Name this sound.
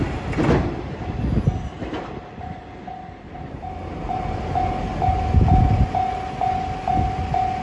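train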